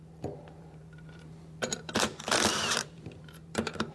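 Cordless impact wrench with a 5/8-inch socket running in one short burst about halfway through, hammering a case bolt loose. A few sharp clicks of metal on metal come just before it and again near the end.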